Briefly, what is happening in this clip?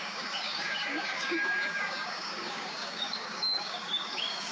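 Small birds chirping and trilling, many short high calls overlapping over a steady background hiss.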